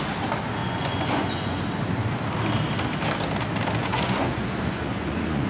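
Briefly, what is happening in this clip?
Clear plastic blister tray and packaging being handled, giving scattered light plastic clicks and crinkles over a steady background rumble.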